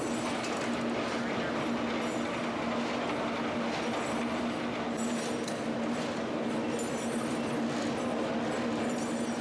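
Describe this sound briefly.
Overhead line shafting turning its many pulleys and flat drive belts to run old belt-driven machine tools: a steady whirring clatter with a constant low hum.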